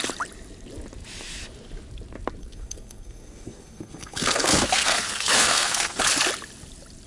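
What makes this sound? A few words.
fish splashing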